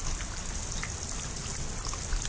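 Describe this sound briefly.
Coyote lapping water from a small pond: irregular wet ticks over a steady high-pitched hiss.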